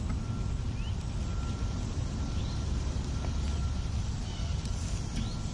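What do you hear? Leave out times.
Outdoor ambience.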